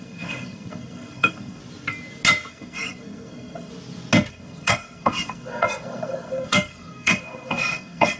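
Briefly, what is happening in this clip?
Kitchen utensils and containers being handled.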